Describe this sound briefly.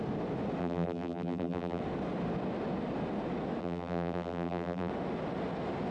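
JNR-type 413-series electric multiple unit pulling out and accelerating away: traction-motor whine rising in pitch over running noise of wheels on rail, the sound staying loud under the platform roof as the train recedes.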